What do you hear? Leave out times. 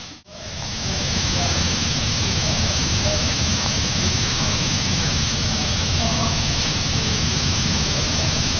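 Airbrush spraying paint: a steady hiss of compressed air.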